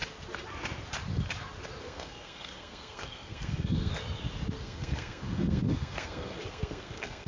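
Outdoor ambience: low rumbling swells about three and a half and five and a half seconds in, with scattered sharp clicks and faint high chirps.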